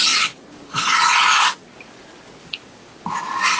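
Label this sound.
paint marker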